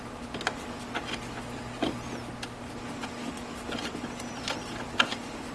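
Scattered light clicks and scrapes of a screwdriver turning the clamp screw of an insulated splice block to tighten a wire into it, over a steady low hum.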